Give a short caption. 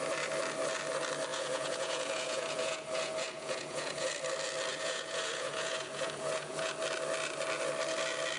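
High-speed bandsaw running, its 1-inch, 3-teeth-per-inch blade moving at about 3,000 feet per minute with no blade guides, under a steady hum.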